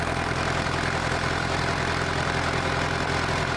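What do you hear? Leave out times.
Engine of a 1940s Kohler electric light plant running steadily at an even speed, driving the generator with a box fan as its load. It is keeping itself going on its rebuilt diaphragm fuel pump after being started on fuel poured down the carburetor.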